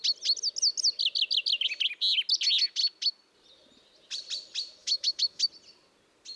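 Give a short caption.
Common chaffinch (Fringilla coelebs) singing.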